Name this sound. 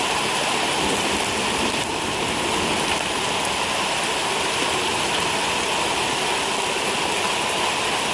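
rain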